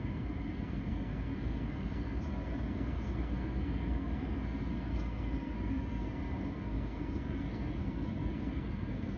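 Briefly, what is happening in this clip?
Steady loud rumble of a jet airliner's engines and rushing air heard inside the cabin on final approach, with a faint steady whine above it.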